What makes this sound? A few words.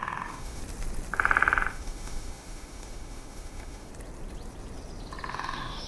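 frog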